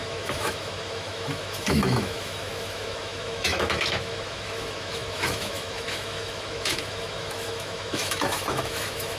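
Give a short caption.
Handling noise at a wooden workbench: thin cable rustling and scattered clicks and knocks as wire and plastic weather-station parts are moved about. Under it runs a steady hum from servers in the workshop.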